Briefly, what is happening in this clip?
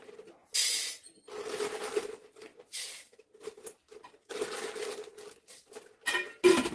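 Dry split lentils poured in several bursts into an empty aluminium pressure cooker, pattering and rattling against the metal, with a plastic bag rustling.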